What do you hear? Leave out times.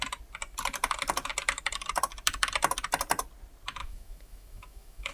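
Rapid typing on a computer keyboard.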